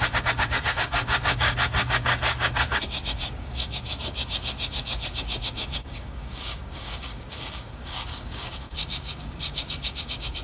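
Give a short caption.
Brass wire brush scrubbing small screws and nuts of a Stanley No. 5 hand plane.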